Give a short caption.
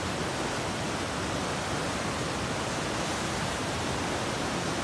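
A river in flood rushing through turbulent whitewater just below a weir: a steady, even rush of water.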